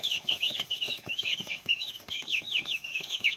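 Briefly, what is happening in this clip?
A brood of young chicks peeping continuously, a dense chorus of short high chirps, as they crowd together pecking at a shared pile of mash.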